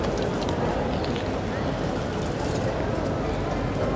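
Street ambience: a steady wash of background noise with indistinct voices of passers-by, and no single sound standing out.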